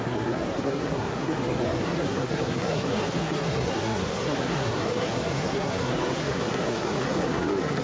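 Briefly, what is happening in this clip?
Ocean surf washing and breaking against a rocky shore.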